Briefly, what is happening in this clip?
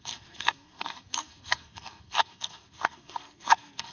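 Wooden pestle pounding chillies and garlic in a stone mortar.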